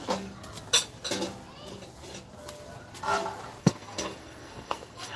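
A metal spoon clinking against a glass bowl as food in it is stirred and scooped, with sharp clinks about half a second in and again about three and a half seconds in.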